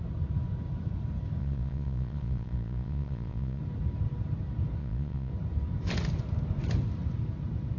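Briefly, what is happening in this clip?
Cabin noise of the Shanghai Transrapid maglev train travelling at about 300 km/h: a steady low rumble with a faint steady high tone.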